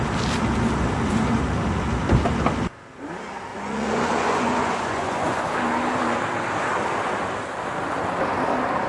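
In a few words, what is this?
car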